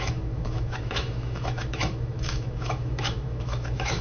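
Hockey trading cards being flipped one by one off a stack in the hand: faint quick slides and snaps of card stock, the loudest about four seconds in.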